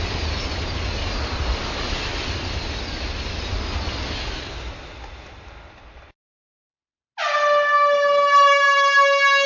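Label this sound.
air horn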